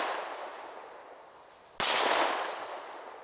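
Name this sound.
pistol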